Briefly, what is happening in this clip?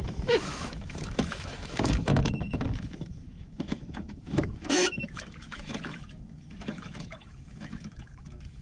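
Handling noise in a plastic sit-on-top kayak while a fish is reeled in: rustling, knocks and scrapes against the hull over a steady low rumble.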